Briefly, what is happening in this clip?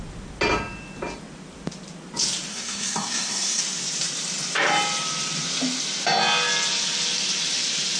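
Thin pancake batter sizzling in a hot frying pan.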